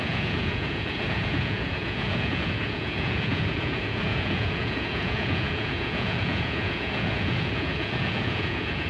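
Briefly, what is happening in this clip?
CSX coal train passing at close range.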